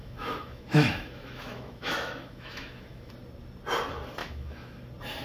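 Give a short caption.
A man breathing hard while exercising.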